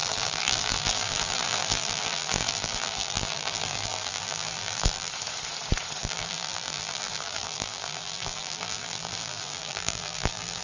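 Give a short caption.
Small dried fish and chilies sizzling in hot oil in a metal wok.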